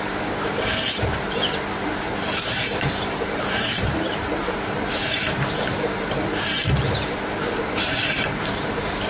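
Diamond sharpening stones of a Wicked Edge guided sharpener drawn along the edge of an M390 steel knife blade: seven short rasping strokes, about one every second and a half, alternating sides of the blade.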